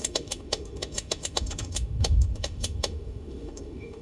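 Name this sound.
starter solenoid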